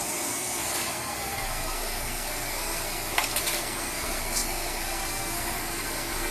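Steady mechanical hum and hiss of a pet store's aquarium aisle, with a deeper low hum that comes in about two seconds in and a few faint clicks a little past the middle.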